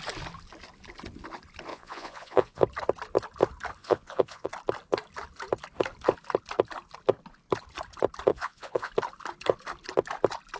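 Small waves lapping and slapping against the wooden hull of an outrigger canoe: a quick, irregular run of small plops and slaps, several a second, starting about one and a half seconds in.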